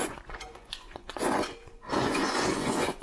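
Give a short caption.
Close-up eating sounds.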